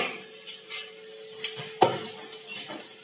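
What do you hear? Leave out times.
Metal spatula knocking and scraping against a metal kadai and a plate while cooked curry is served out: scattered short clinks.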